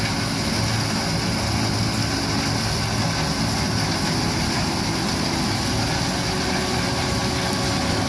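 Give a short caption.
John Deere 9600 combine harvesting corn: its diesel engine and threshing machinery running steadily at working speed, getting a little louder as it draws nearer.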